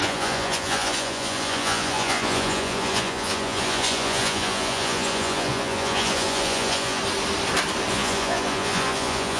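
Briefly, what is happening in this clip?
Washing-powder filling and packing line machinery running: a loud, steady mechanical din with a continuous hum and frequent clicks and clatter.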